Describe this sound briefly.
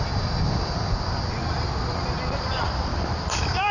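Outdoor cricket-field ambience: a steady low rumble of wind on the microphone.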